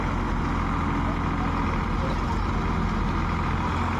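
Sonalika DI 740 tractor's diesel engine running steadily under load as the tractor pulls itself through deep paddy-field mud.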